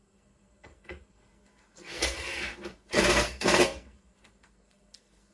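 Cordless drill driving a screw into a wooden box frame: a couple of light clicks, then the motor runs in three short spurts, the last two the loudest.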